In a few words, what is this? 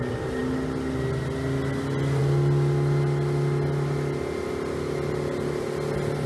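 outboard motor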